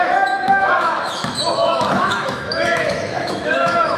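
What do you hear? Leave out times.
Basketball game in a gymnasium: a ball bouncing on the hardwood court, over indistinct voices of players and spectators echoing around the large hall.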